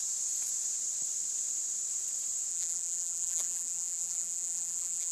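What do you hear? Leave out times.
A chorus of insects buzzing in one steady, high-pitched drone that holds without a break.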